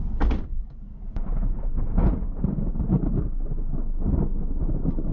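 Thunder from a supercell storm. After a brief lull about half a second in, a long, heavy, low rumble rolls in and swells.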